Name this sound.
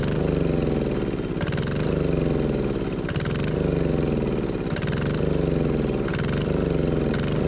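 diesel engine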